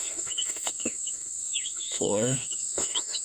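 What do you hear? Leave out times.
Rhode Island Red and Barred Plymouth Rock chicks peeping in a stream of short, high chirps, over a steady high buzz of crickets.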